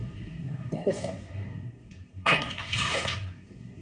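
Water poured from a steel tumbler into a stainless steel pot of curd, a short splashing pour about two and a half seconds in.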